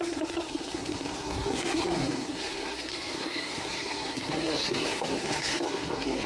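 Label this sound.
ladle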